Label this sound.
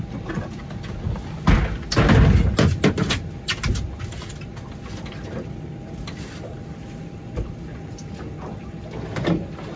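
fishing gear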